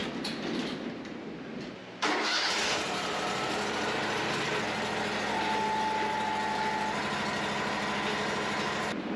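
Wood-Mizer LT40 sawmill's engine starts up about two seconds in and runs steadily, with a brief high whine partway through, then stops abruptly near the end.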